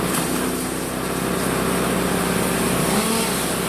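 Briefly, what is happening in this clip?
Hecht 6420 petrol branch chipper running steadily at working speed.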